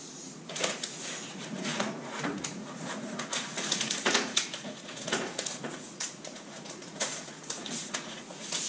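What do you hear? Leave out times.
Rustling and crinkling of a new laptop's protective wrapping as it is peeled off and handled, with irregular small clicks and taps.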